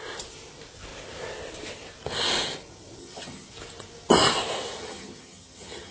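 Two short breath-like puffs of noise close to the microphone, the first about two and a half seconds in and the second, louder and more sudden, about a second and a half later, over faint room tone.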